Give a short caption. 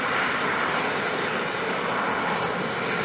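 F-35B Lightning II hovering in vertical-landing mode: a steady jet roar from its Pratt & Whitney F135 engine and shaft-driven lift fan.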